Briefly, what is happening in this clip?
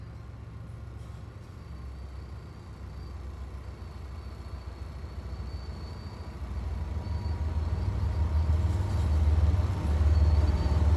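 Freight train approaching and passing.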